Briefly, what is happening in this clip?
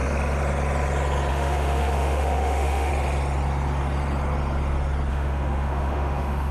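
City street traffic with a heavy vehicle's engine running close by, a steady low drone.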